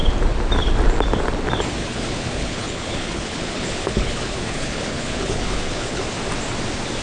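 Outdoor woodland ambience: a steady rushing hiss with rustling, with a low rumble and a few short, high, falling chirps and light clicks in the first two seconds, after which it settles to a quieter steady hiss.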